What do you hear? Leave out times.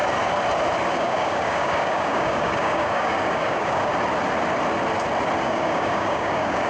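Tohoku Shinkansen E5-series train coupled to an E6-series Komachi running past on the elevated track.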